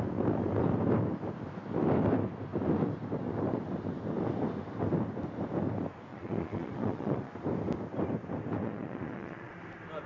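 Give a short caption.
Wind buffeting the microphone.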